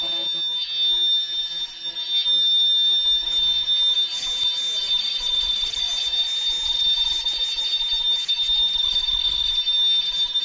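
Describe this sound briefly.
Disposable face-mask production machine running, giving off a steady high-pitched whine made of a few held tones, with faint clicking from its rollers and gears underneath.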